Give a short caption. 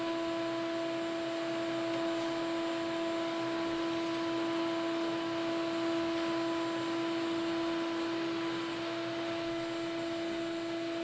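A machine runs with a steady, even-pitched hum, with a few clicks and knocks from hand work on the engine.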